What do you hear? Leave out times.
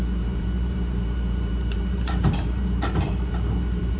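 Steady low hum with a few faint clicks and taps.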